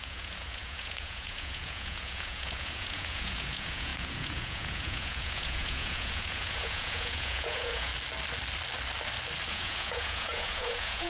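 Diced potatoes sizzling in oil in a cast-iron skillet over campfire embers, a steady frying hiss that grows a little louder. Near the end a wooden spatula stirs them.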